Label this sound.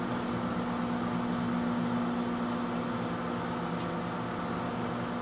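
microwave oven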